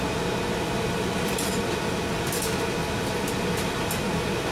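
Kitchen range hood fan running steadily, with several light clinks of kitchenware at the pan starting about one and a half seconds in.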